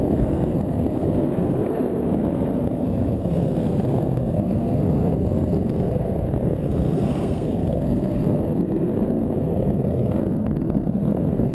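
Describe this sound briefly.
Wind buffeting the microphone of an action camera carried by a skier moving fast downhill.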